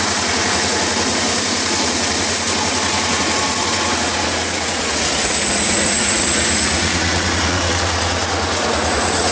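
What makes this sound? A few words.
locomotive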